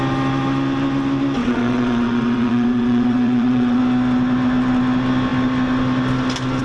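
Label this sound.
car engine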